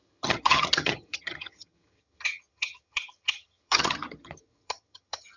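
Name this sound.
plastic toys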